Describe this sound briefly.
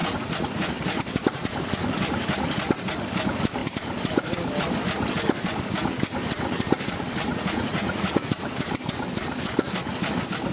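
Ruston Hornsby OK 5½ hp stationary engine running steadily, an even beat of firing strokes with mechanical clatter.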